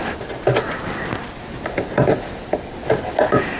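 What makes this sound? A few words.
carving knife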